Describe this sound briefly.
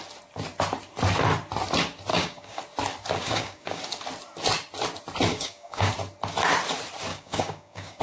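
Wooden spatula pressing and scraping a layer of sticky caramel-peanut brittle flat in a metal baking tray.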